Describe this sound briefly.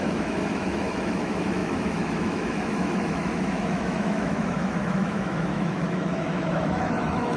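Steady, low droning hum, machine-like, holding unchanged.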